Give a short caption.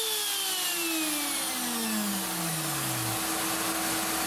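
Bosch PMR 500 trim router cutting the saddle slot in an acoustic guitar's bridge, running together with a shop vacuum drawing off the dust: a loud, steady high whine over a rushing hiss.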